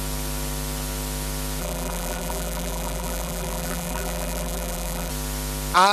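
Steady electrical mains hum from the church's sound system, a low hum with a faint buzz over it. About six seconds in, a man's voice comes in loudly over the loudspeakers: a call held on one pitch, the drawn-out start of a drill command.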